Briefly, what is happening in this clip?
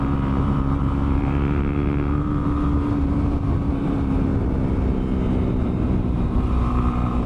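Motorcycle engine accelerating through the gears.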